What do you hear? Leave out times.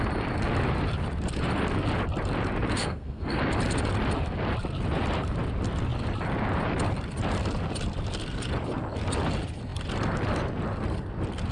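Wind rushing over the microphone and tyres rolling fast over a loose gravel and dirt trail, with frequent knocks and rattles as a Specialized Kenevo Expert e-mountain bike goes over rough ground.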